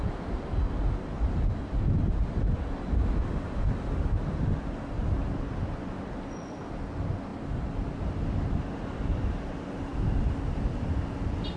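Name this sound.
traffic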